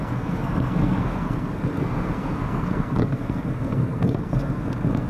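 Steady low rumble of queued, slow-moving road traffic, with wind on the microphone. Two sharp knocks about three and four seconds in.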